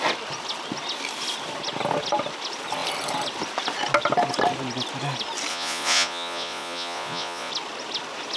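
Wooden beams and a block being handled and fitted together by hand: scattered knocks and scrapes, the sharpest just before halfway and again a little past it, over a steady outdoor hiss with faint short chirps.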